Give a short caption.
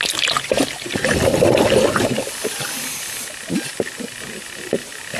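Water bubbling and gurgling around a scuba diver in irregular bursts.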